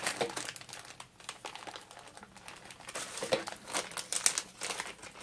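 A thin plastic packaging bag holding a power cable crinkles as it is handled and opened, in irregular crackles that are busiest past the middle.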